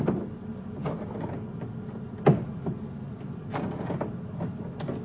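Hand tool tightening a brass tank connector nut on a plastic cistern: scattered metallic clicks and taps as the tool is swung and reset, with one sharper click about halfway.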